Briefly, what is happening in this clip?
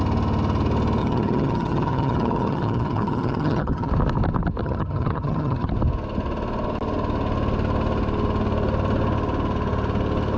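Small motorboat's engine running steadily under way.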